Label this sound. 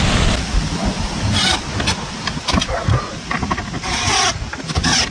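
cordless drill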